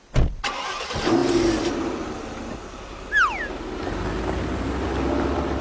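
A thump, then a Mercedes sedan's engine starting and settling into a low, steady running hum. A short falling whistle-like chirp sounds about halfway through.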